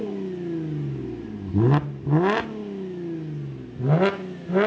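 Holden Commodore SV6's V6 engine through an X-Force cat-back exhaust, revved in short, sharp throttle blips: the pitch shoots up and falls straight back to idle each time, twice in quick succession about two seconds in and again just after four seconds.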